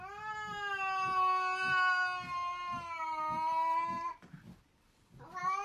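A cat's long, drawn-out yowl held at a steady pitch for about four seconds, then a second yowl starting near the end. It is a cat's threat yowl at another cat during a face-off.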